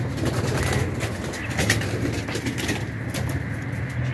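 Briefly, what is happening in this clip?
Domestic pigeons cooing in their loft, steady and low, with scattered clicks and knocks throughout.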